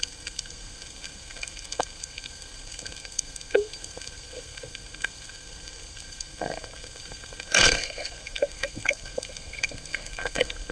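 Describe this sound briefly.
Muffled underwater sound of a free dive, heard through a camera's waterproof housing: mostly a faint hush.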